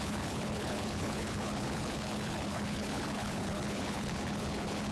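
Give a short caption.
Offshore race-boat engines running at speed in a loud, steady drone.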